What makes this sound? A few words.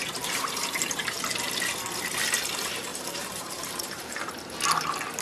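pouring liquid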